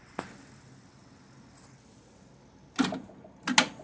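Mechanical clicks from an Inkel DD-6200 cassette deck: a single sharp click about half a second in, then a cluster of clicks about three seconds in and a louder clack just after, as deck A's cassette door is ejected open.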